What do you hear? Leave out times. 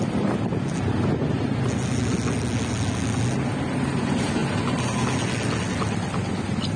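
Motorcycle engine running with wind noise on the microphone while riding in slow city traffic.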